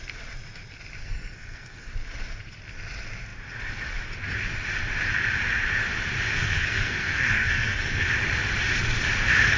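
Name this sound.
skis on snow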